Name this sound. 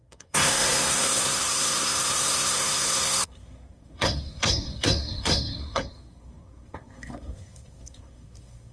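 air ratchet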